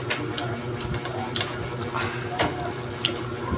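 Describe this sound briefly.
Scattered small clicks and soft ticks of eating: fingers picking up battered quail eggs (kwek-kwek) from a foil-lined plate, with mouth sounds, over a steady low hum.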